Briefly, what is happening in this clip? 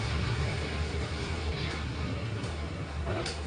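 Steady low engine rumble.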